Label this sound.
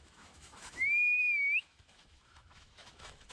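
whistle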